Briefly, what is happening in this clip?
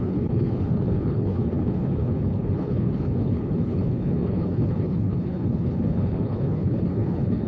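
Airbus A320 cabin noise on approach, heard from a window seat beside the wing: a steady rumble of the engines and rushing air, with a faint steady hum.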